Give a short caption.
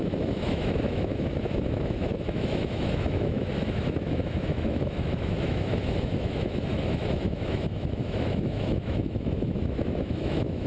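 Suzuki GS500 motorcycle at a steady road speed: wind rushing over the microphone, with the air-cooled parallel-twin engine running evenly underneath.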